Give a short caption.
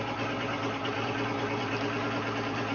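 Mercury 135 Optimax outboard, a two-stroke V6 with direct fuel injection, idling steadily.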